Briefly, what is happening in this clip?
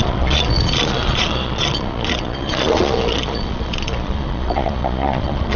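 Load-securing chain and ratchet chain binder being worked: scattered metal clanks and knocks.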